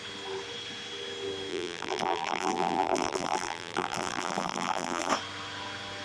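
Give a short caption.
Red upright Hoover vacuum cleaner running.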